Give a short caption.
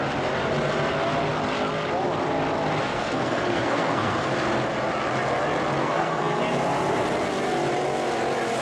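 A pack of Midwest Modified dirt-track race cars running at racing speed. Their V8 engines make a loud, continuous blend that rises and falls in pitch as the cars accelerate down the straights and lift for the turns.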